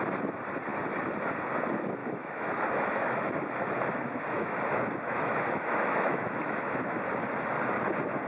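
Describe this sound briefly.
Motorboats underway: engine noise mixed with rushing water and wind buffeting the microphone.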